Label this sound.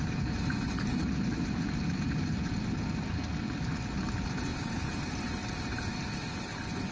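ambient noise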